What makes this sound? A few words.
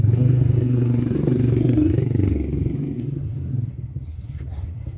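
auto rickshaw engine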